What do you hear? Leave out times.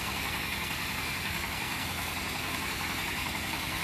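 Diesel engine driving a band sawmill, running steadily at a constant speed.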